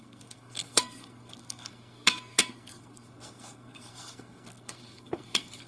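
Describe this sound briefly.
Metal spoons and forks clinking and scraping against ceramic plates and bowls.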